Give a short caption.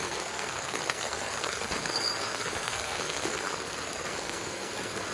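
Heavy rain pouring steadily onto a paved street and sidewalk, an even, unbroken hiss.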